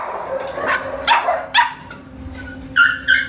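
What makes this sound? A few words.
dogs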